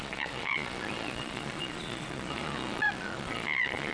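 Birds calling outdoors: short calls repeated every half second to a second, over a steady low background.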